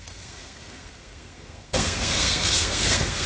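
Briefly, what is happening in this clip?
Hand brushing and rubbing along paperback and hardback book spines on a shelf, with handheld camera handling.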